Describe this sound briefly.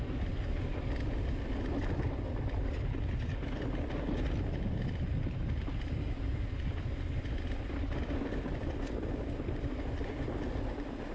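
Wind rumbling over the camera microphone and the knobby tyres of a Polygon Siskiu N7 mountain bike rolling over a rough dirt trail, with occasional knocks from the bike over bumps.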